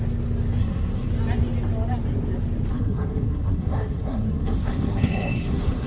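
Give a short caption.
Inside a New Routemaster diesel-electric hybrid bus on the move: a steady low drone and road rumble.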